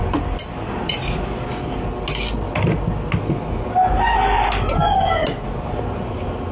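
A rooster crows once, starting about four seconds in and lasting about a second and a half. Around it, a metal spoon clinks and scrapes against a plate in short, scattered knocks.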